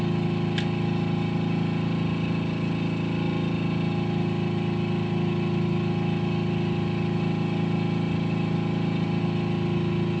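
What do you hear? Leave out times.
A boat's engine running steadily with an even, unchanging low hum.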